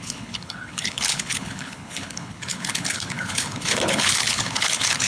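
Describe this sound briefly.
A thin clear plastic bag crinkles and rustles as it is handled and pulled open, in irregular crackles.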